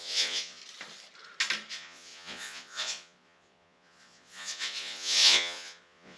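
Measuring and marking out a quarter-inch steel plate with a steel tape measure and marker: short scraping and rustling bursts, a brief pause, then more scraping ending in one sharp click about five and a half seconds in as the tape blade goes back into its case.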